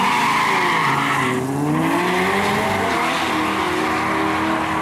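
Two drag-racing cars launching off the start line at full throttle, with a burst of tire squeal for about the first second and a half. The engines then pull away, their pitch climbing and dropping back at the gear changes.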